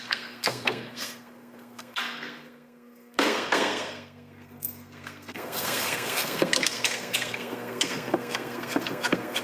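Hand tools knocking and clicking against metal car suspension parts: scattered knocks at first, then a fast run of clicks from about five and a half seconds in.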